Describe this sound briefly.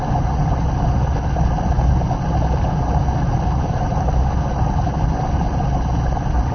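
Submersible pond pump running underwater as a bottom vacuum, sucking sludge off the pond floor: a steady low motor hum under rushing water noise.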